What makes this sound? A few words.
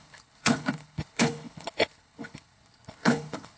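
chopping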